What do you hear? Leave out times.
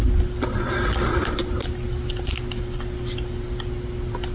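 Light, irregular clicks and scrapes of a lock pick and tension bar working the pins inside a DOM Sigma Plus euro cylinder held in a vise, as it is picked from a false set.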